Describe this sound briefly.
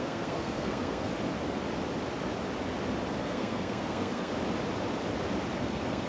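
Steady, unchanging rush of a river in flood, a constant full-bodied roar of fast brown water.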